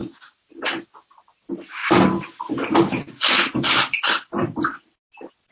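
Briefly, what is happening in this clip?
Wine-tasting mouth noises: a sip of white wine drawn in and slurped, air pulled through it in a series of short hissing slurps.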